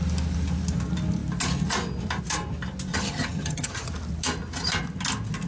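Wood fire crackling inside a small steel camping stove: a handful of sharp, irregular snaps and pops, the loudest a little before the end.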